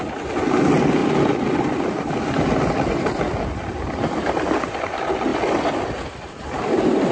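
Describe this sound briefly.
Wind rushing over the microphone and edges scraping on groomed snow during a fast downhill run.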